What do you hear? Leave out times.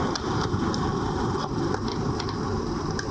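Banana-plug test leads being pulled out of and pushed into the sockets of a training-bench panel.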